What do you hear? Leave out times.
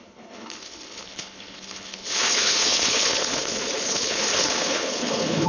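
Food hitting a hot wok, sizzling.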